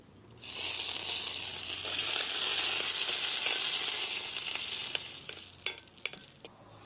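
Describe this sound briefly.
Tempering for chutney in a black iron kadai: dried red chillies crackling softly in hot oil.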